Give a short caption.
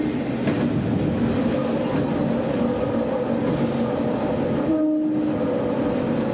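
Sanriku Railway diesel railcar running along the line, heard from the cab: a steady engine hum over continuous wheel-on-rail noise.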